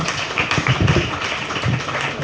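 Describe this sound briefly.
Audience applauding: a steady patter of many hands clapping.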